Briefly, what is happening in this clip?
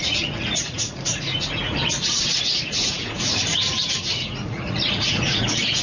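A flock of small aviary parrots chattering, a dense run of rapid high chirps from many birds at once.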